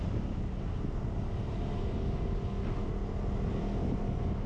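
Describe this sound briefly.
Steady running and road noise from a vehicle travelling along a street, with a constant hum and wind on the microphone.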